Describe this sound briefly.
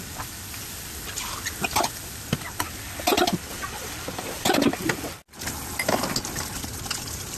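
Cooking sounds at a gas stove: a spatula clinking and scraping against a metal pan.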